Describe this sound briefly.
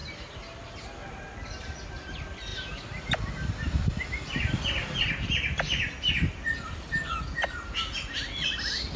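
Blackbird nestlings begging with rapid runs of high, repeated chirps in two spells while the adult feeds them, over low rustling thumps from the nest.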